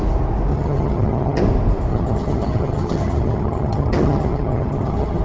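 Three gunshots on an indoor range, roughly two seconds apart, each a sharp crack with a short echo, over a steady low rumble.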